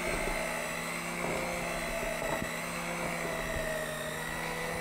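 Electric hand mixer running steadily with a constant motor whine, its beaters working a very thick cake batter in a stainless steel bowl, with a few light ticks.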